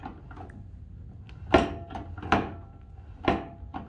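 Steering of a 1956 Wheel Horse RJ35 garden tractor turned by hand with a punch through the end of the steering shaft, the freshly rebuilt and greased linkage swinging the front wheels. Three sharp metallic clicks, roughly a second apart, with a few fainter taps between them.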